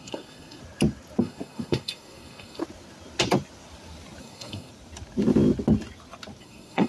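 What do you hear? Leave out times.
Irregular clicks and knocks of a handheld phone being handled and turned around.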